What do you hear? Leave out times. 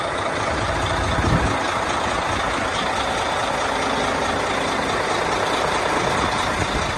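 Heavy diesel truck engine idling steadily on a Mercedes-Benz Actros suction and jetting truck.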